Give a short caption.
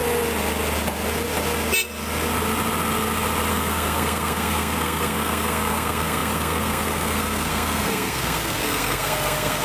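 Volvo EC210B excavator's six-cylinder diesel engine running steadily under load.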